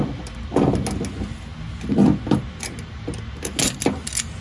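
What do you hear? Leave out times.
Metal hand tools clinking and rattling against a brass flare nut and service valve as the flare connection is tightened.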